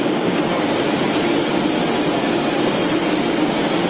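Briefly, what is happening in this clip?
Steel strip slitting line machinery running with a steady, even mechanical drone.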